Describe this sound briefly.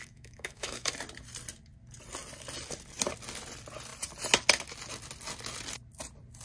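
Toy packaging being torn open and crinkled by hand, with scattered sharp clicks.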